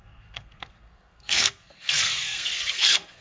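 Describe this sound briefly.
Cordless drill driving screws into a wooden frame: several short runs of the motor whining.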